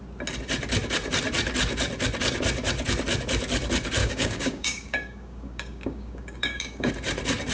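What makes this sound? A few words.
grater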